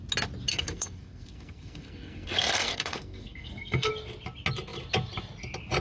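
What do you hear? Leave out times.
Socket-wrench work on 21 mm front lower control arm bolts.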